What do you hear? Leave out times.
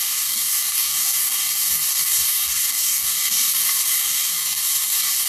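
Pot of hot oil deep-frying breaded chicken, sizzling with a steady hiss and a few faint crackles.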